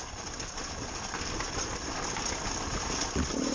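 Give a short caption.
Trials motorcycle running at low revs down a rocky lane, with short louder bursts of throttle several times and a few sharp knocks of the bike over stones.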